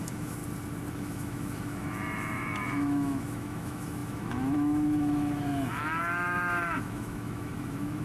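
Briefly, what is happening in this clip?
Angus-cross beef cattle mooing and bawling in a herd, about half a dozen separate calls spread through, some overlapping one another. A steady low hum runs underneath.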